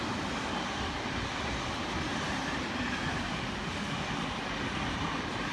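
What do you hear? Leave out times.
Double-deck electric passenger train approaching and running into the platform.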